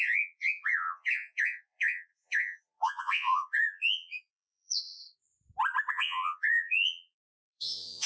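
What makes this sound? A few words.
songbird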